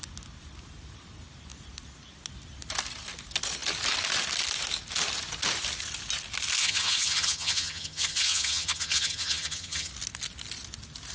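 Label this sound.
fire crackling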